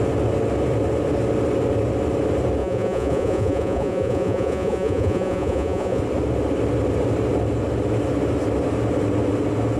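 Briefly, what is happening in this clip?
German ICE high-speed train running steadily, heard from the driver's cab.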